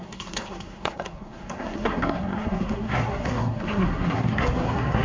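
Wire shopping cart being pushed across a hard store floor, its wheels and basket rattling. Scattered clicks at first, then a dense rattle sets in about one and a half seconds in and grows louder.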